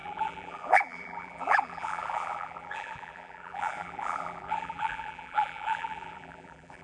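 A dog whining in a run of short, high yips, with two sharp barks about a second and just under one and a half seconds in.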